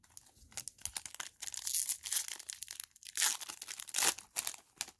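Foil wrapper of a Panini Prizm Draft Picks baseball card pack crinkling and tearing as it is ripped open by hand. It makes a dense run of crackles with louder flurries about two, three and a half and four seconds in.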